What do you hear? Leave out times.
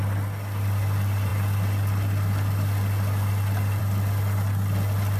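Motor-driven roller grain mill crushing malted barley: a steady low motor hum under the crackle of grain passing through the rollers.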